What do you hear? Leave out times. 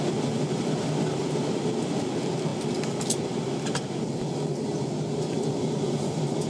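Steady cabin noise inside an Airbus A320-232 airliner on descent, a low even rumble of engines and airflow heard from a window seat over the wing.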